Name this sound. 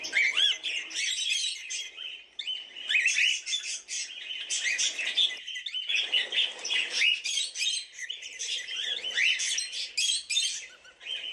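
cockatiel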